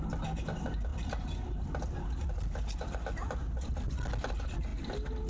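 Steady low rumble of a jet airliner's engines and wheels heard inside the cabin as it rolls along the runway after touchdown, with frequent light clicks.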